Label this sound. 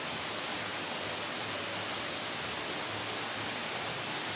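rushing noise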